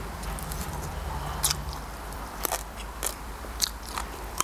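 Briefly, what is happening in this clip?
Close-miked chewing and crunching of crisp raw vegetables, with many sharp, irregular crunches over a steady low hum.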